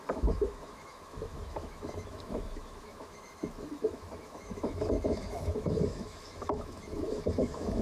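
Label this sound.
water splashing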